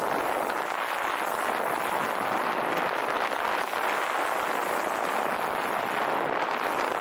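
Steady rushing wind noise on the microphone during a fast downhill ride, with the rolling rumble of the ride underneath.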